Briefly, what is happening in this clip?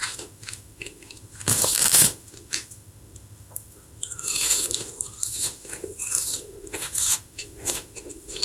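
Close-up eating sounds of KFC French fries dipped in nacho cheese sauce: irregular crisp crunches and wet chewing.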